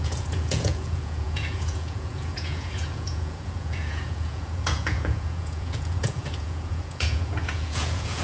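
A few sharp clicks and taps of a metal slotted skimmer being used to scoop burnt bits out of dirty frying oil in a wok, over a steady low hum.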